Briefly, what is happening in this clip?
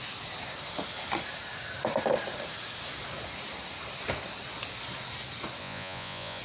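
Steady high-pitched drone of insects.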